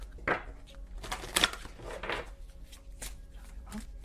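A deck of tarot cards being shuffled by hand: several short, irregular swishes of the cards.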